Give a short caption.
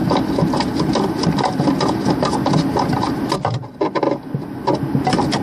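Hand screwdriver tightening the terminal screws of a Surge Guard hardwired surge protector, making many small irregular clicks and scrapes of metal on metal.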